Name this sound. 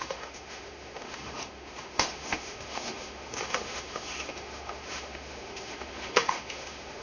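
cardboard box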